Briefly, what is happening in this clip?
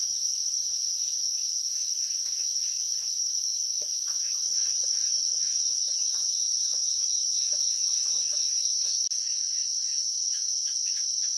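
A steady, high-pitched chorus of insects droning without a break, with faint small clicks and a few soft bird chirps now and then.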